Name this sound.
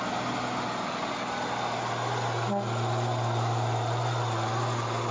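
dump truck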